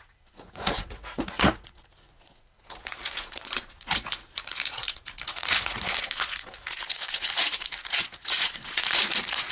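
Unboxing handling noise: a couple of knocks from the cardboard box, the louder about one and a half seconds in, then thin plastic wrap crinkling and rustling continuously as a wrapped speaker is lifted out and handled.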